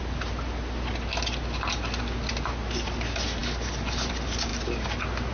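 Small irregular clicks and taps of metal fishing-reel parts being handled and fitted together during reassembly of a Shimano Corsair baitcasting reel, over a steady low hum.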